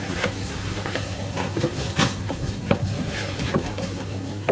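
A screw being driven by hand with a screwdriver through a wooden strip into an MDF board: faint, irregular clicks and creaks as the screw turns.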